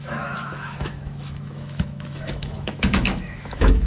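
Clunks and knocks of a VW Fastback's front bucket seat being set down onto its floor rails, loudest about three and four seconds in, over a steady low hum.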